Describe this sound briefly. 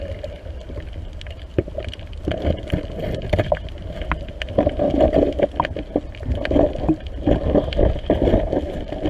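Water noise recorded underwater from a diver's movements, with scattered faint clicks.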